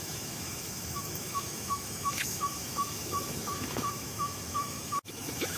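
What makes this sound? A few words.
bird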